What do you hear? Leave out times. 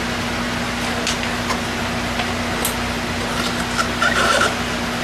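Plastic zip ties being threaded and handled: scattered light clicks and rustles.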